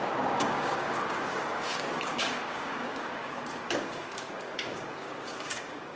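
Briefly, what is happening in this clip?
A ratchet loosening a brake caliper bolt.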